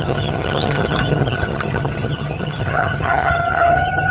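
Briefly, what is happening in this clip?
Hundreds of young ducks peeping and calling together in a dense, continuous high chorus.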